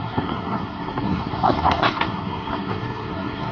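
A brief cluster of sharp clicks and rattles about one and a half seconds in from a red plastic sifting scoop of leaf litter and soil being handled and set down.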